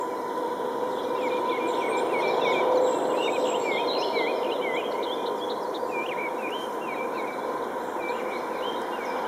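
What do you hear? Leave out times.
Songbirds chirping over a steady distant hum with two held tones, which slowly grows louder. It is a class 750 diesel-electric locomotive approaching along the line, not yet in sight.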